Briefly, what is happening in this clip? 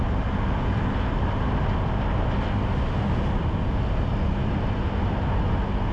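A motorcycle riding through city traffic.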